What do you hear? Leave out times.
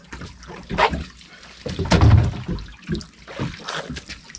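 Water splashing and sloshing at the stern of a small boat as a wetsuited diver hauls himself out of the sea onto the swim platform and climbs aboard, with dripping water and several dull thumps against the hull.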